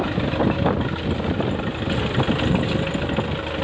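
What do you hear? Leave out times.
Farm tractor's diesel engine running steadily under load as it pulls a tine cultivator through the soil.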